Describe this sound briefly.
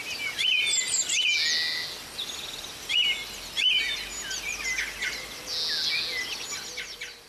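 Several songbirds singing and chirping together.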